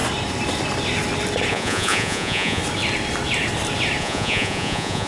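A bird singing faintly, a run of about eight quick falling notes at roughly two a second, over a steady outdoor background hiss. Two sharp clicks stand out about one and a half seconds in.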